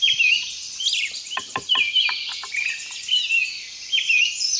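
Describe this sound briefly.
Birds chirping and singing continuously in many short, high calls and trills.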